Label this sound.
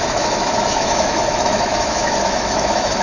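washing machine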